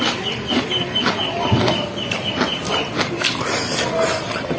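Close-miked eating sounds of chicken and rice eaten by hand: chewing, lip smacks and wet mouth clicks. A faint high chirp repeats several times a second behind it, stopping about three seconds in.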